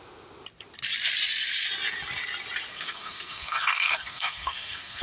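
Tomy Tomyville toy train's small electric motor and gears whirring steadily as it runs along plastic track, starting about half a second in. A few clicks come near the middle, and a knock near the end.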